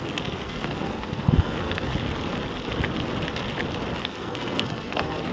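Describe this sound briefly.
Mountain bike riding fast on a gravel forest road: a steady grainy crunch and hiss of the tyres on loose gravel, with small rattling ticks from the bike.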